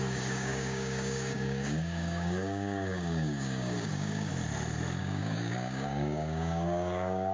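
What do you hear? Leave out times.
Pressure washer running at a steady pitch while its spray hisses against a rally car's bodywork.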